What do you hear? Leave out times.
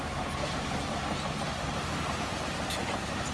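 Bulldozer's diesel engine running steadily under load, with scattered metallic clanks and knocks.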